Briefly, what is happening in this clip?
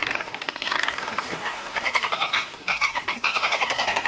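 Dolphins calling: fast trains of clicks mixed with whistles that slide up and down in pitch, in several runs with short breaks.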